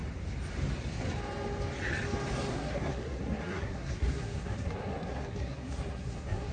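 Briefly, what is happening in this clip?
Container freight train's loaded flat wagons rolling past close by on a sharp curve: a steady heavy rumble with wheel clatter. Brief pitched tones come and go a few times over it.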